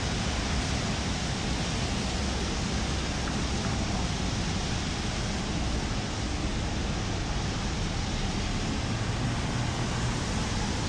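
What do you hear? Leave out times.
Rainy city street: a steady hiss of rain and car tyres on wet asphalt.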